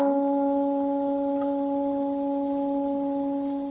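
Film score: a single brass note held and slowly fading, which stops just before the end.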